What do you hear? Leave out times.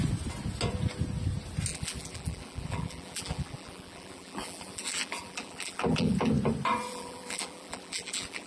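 Irregular light metallic clicks and taps of a screwdriver working at the ring gear and carrier of a 2004 Dodge Ram 1500's open rear differential.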